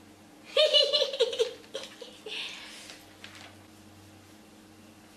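A woman giggling: a short burst of high-pitched laughter about half a second in, lasting about a second and trailing off in a few pulses. A faint steady hum runs underneath.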